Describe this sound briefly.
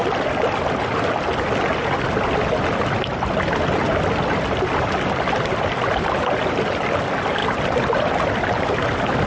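Stream water running and splashing steadily over rocks into a pool at the head of a small waterfall.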